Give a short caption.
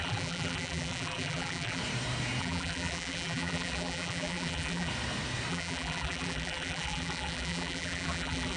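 Steady hiss of room tone with a faint low hum and no distinct event.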